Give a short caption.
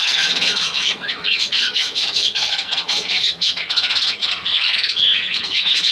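A flock of budgerigars chattering and chirping without pause, a dense high warble of many short calls.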